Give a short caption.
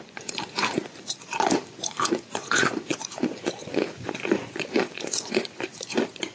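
Close-miked chewing and biting of a soft dessert thickly coated in creamy brown sauce. Many sharp mouth clicks come at irregular intervals over steady chewing noise.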